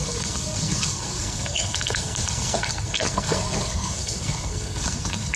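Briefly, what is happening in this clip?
Dry leaf litter and twigs crackling and clicking in scattered short bursts as long-tailed macaques shift and groom on a log, with a few faint short animal calls in the background.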